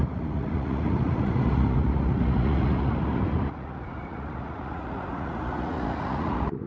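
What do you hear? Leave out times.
Road traffic on a city street: a double-decker coach and cars driving past, a steady mix of engine noise and tyre hiss.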